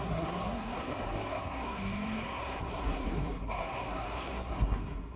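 Whipple-supercharged Shelby GT350R's flat-plane-crank V8 revving loudly from inside the cabin, its pitch rising and falling several times, easing off near the end.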